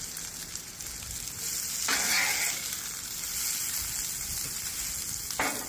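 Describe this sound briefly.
Omelet and fillings sizzling steadily on a hot Traeger Flatrock flat-top griddle.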